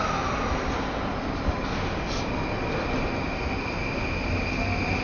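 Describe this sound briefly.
E235-series electric train at the platform starting to move off.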